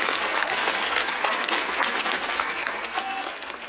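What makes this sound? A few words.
applause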